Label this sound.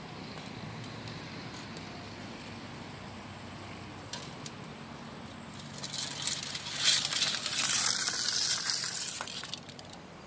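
spray can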